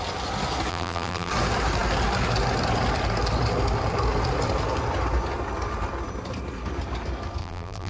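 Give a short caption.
LEGO City passenger train (set 60337) running on plastic LEGO track.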